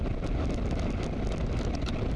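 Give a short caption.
Loud, steady wind rush buffeting a handlebar-mounted camera's microphone on a road bike riding at speed, mixed with tyre noise on asphalt and scattered small clicks and rattles.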